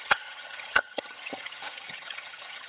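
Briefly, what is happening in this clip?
Wooden baton striking the spine of a Condor Hudson Bay knife to drive it through split wood.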